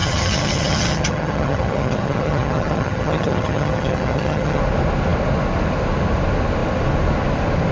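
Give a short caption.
Boeing 737-800 rolling slowly on the ground after landing, heard from the cockpit: a steady low rumble of idling engines and tyres.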